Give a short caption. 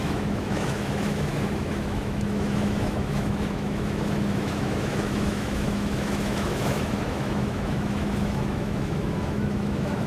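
Motorboat engine drone holding steady throughout, with waves and gusts of wind buffeting the microphone.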